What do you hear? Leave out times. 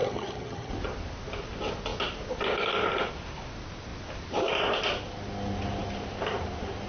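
Pieces of a bone-shaped dog treat puzzle clattering and scraping against the board in several short bursts as a beagle noses them aside to get at the hidden treats.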